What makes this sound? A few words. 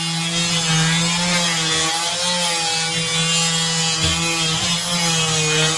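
oscillating multi-tool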